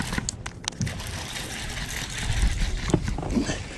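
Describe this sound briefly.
Rustling handling noise with irregular sharp clicks as a hooked bass is reeled in on a bent baitcasting rod.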